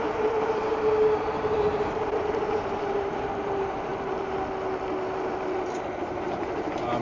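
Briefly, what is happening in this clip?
KBO K2 e-bike's electric drive motor whining steadily over a rush of tyre and wind noise.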